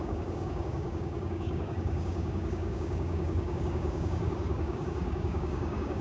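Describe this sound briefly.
Air compressor running steadily with a continuous mechanical hum, powering a paint spray gun that hisses as it sprays.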